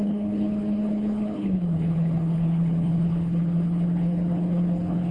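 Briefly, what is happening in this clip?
Race car engine running hard, heard from inside the stripped-out cabin.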